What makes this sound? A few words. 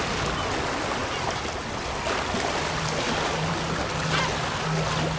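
waves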